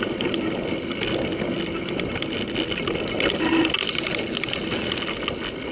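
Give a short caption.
Mountain bike rolling over a dirt forest trail, heard through a handlebar-mounted camera.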